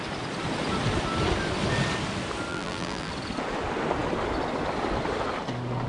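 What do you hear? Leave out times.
Sea waves surging and washing against a rocky shore, with wind buffeting the microphone.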